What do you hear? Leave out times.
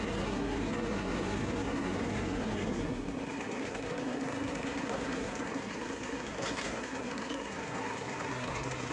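Kubota B2601 compact tractor's three-cylinder diesel engine running steadily as the tractor is driven.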